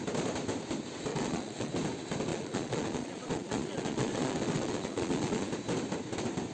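Fireworks and firecrackers going off in a rapid, continuous string of sharp cracks and bangs.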